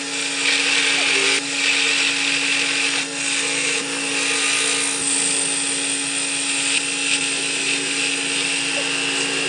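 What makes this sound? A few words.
wood lathe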